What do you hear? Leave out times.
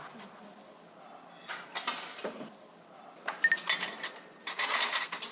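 Metal spoons and cutlery clinking and scraping on stainless steel cafeteria trays as people eat, in scattered light clinks.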